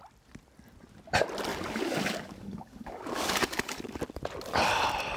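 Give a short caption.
Shallow water splashing in irregular bursts as a person wades quickly through it.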